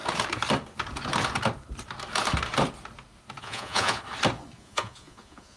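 Irregular plastic clicks and knocks from a Grundig VCC 9773 canister vacuum cleaner and its power cord being handled; the motor is not running.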